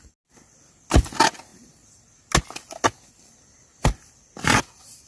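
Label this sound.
chopping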